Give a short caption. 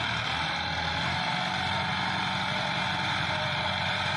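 Massey Ferguson 375 tractor's diesel engine running steadily under load as it pulls a disc harrow over tilled soil. It grows gradually louder as the tractor comes closer.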